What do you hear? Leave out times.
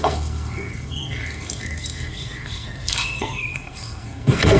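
Metal ladle clinking against a pan and a ceramic bowl as soup and pork knuckle pieces are ladled out: three sharp knocks.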